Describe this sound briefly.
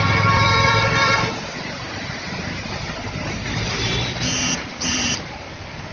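Road traffic driving through a flooded street, with a steady hiss of rain and tyres splashing through standing water and engines swelling as vehicles pass.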